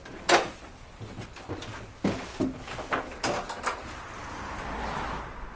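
Footsteps and the clicks and knocks of a wooden front door being unlocked and opened, a string of irregular sharp knocks, followed by a rise of even outside noise as the door swings open near the end.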